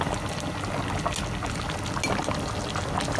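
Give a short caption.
Tuna-head broth boiling in a large stainless steel pot: a steady bubbling with scattered small pops, and now and then a sharp tick.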